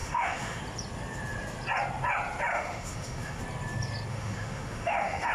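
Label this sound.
dog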